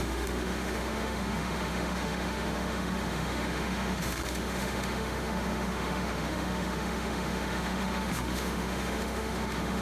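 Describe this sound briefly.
Small gas engine running steadily, driving a pitman-arm firewood splitter.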